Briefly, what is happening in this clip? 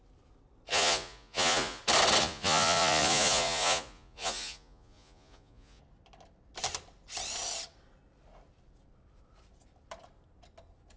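Cordless impact driver run in a series of short bursts, tightening the mounting bolts of new flat idler pulleys on a mower deck. There are two clusters of bursts.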